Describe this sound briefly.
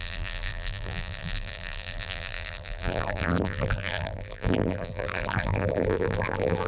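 Underwater sound on a diver's action camera.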